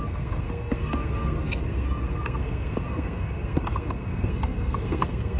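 Outdoor traffic ambience: a steady low rumble of road traffic, with a few light clicks scattered through it and a faint steady tone in the first half.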